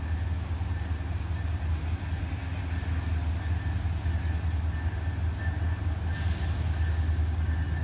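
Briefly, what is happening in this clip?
Diesel locomotives of a freight train, led by BNSF EMD SD60M No. 1409, approaching with a low engine rumble that grows steadily louder.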